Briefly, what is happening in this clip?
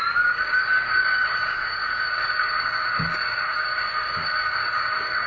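Factory sound decoder in an Atlas N scale EMD SD35 model locomotive playing diesel engine sound through its onboard speaker.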